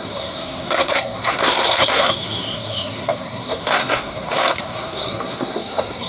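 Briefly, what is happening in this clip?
Small woodland birds chirping and twittering in the background.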